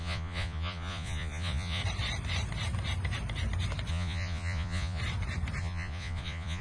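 Bully-breed puppies panting fast, a quick even run of breaths several times a second, over a steady low rumble.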